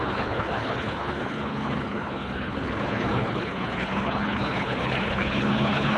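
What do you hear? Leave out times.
Off-road 4x4 engines running at low speed, their pitch rising and falling as the vehicles crawl over rough terrain.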